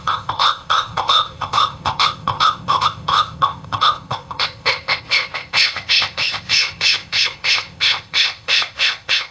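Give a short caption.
Female chukar partridge calling.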